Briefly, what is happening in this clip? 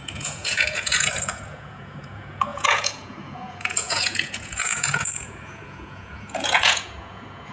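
Beads and small gems clattering as a spoon scoops them from a bowl and tips them into the cells of silicone push-pop fidget toys.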